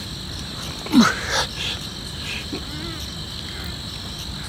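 A man's short grunting exhale, falling in pitch, about half a second in as he strains through a push-up, with a couple of fainter breath sounds around it. Crickets keep up a steady high tone behind.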